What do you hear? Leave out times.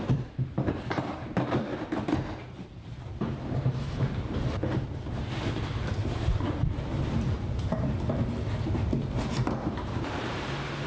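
Cardboard boxes and packaging handled and pulled apart: continuous rustling and scraping with frequent light knocks, over a steady low hum.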